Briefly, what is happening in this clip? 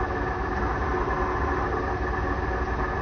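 Vanguard CA6250C engine lathe running with its spindle and chuck turning: a steady mechanical whine made of several held tones from the geared headstock.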